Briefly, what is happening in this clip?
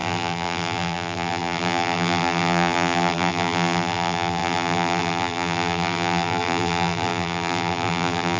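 Power paddy thresher running, its drum driven by a small single-cylinder diesel engine that runs steadily under load as bundles of rice are fed through.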